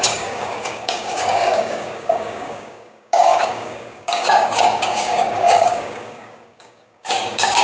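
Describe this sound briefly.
Metal spoon stirring and scraping a thick milky mixture in a ceramic bowl, with clinks against the bowl, in several short takes broken by brief silences.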